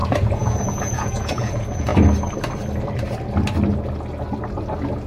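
Liquid poured from a bowl into a kadhai of simmering chicken curry, which bubbles and crackles, with one sharp knock a little under two and a half seconds in.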